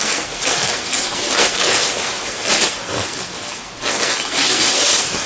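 Rustling and crinkling of thin foam packing sheets as they are lifted and pulled back out of a cardboard box. The rustles come in uneven bursts, with one sharper rustle a little before the middle.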